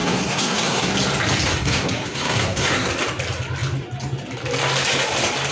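Plastic snack packets and sweet wrappers crinkling and rustling as they are torn open and handled, with crunching of crisps.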